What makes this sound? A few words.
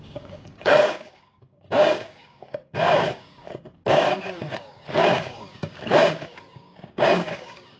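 stick blender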